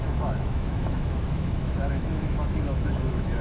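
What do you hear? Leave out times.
Steady flight-deck noise of an airliner in flight: a loud, even rush of airflow and engine drone, heaviest in the low end, heard from inside the cockpit. Muffled voices come and go over it.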